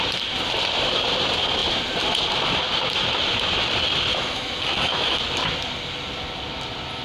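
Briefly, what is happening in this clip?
A forestry harvester's engine runs steadily. About ten loud, high-pitched bursts break over it as the harvester head's chain saw cuts logs to length.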